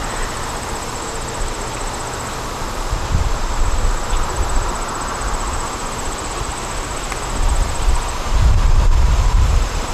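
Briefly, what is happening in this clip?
Crickets chirping in a steady, high-pitched trill. A low rumble swells under it a few times.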